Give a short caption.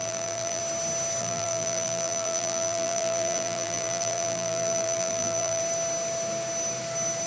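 A steady motor hum with an unchanging whine, over an even hiss.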